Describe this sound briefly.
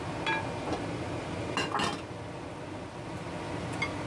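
Wooden spoon knocking and clinking against a glass cooking pot while sautéed vegetables are stirred.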